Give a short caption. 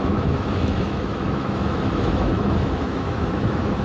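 Car driving on a wet road in rain, heard from inside the cabin: a steady rush of tyre and road noise.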